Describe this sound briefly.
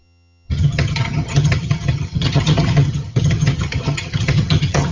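Typing on a computer keyboard: a quick run of key clicks over a steady low hum, stopping briefly a few times.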